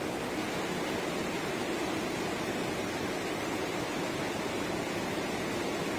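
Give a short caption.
Rain pouring down steadily, a loud, even hiss that never lets up.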